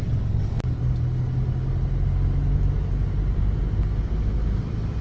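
Steady low drone of a car's engine and road noise heard from inside the cabin of a moving car.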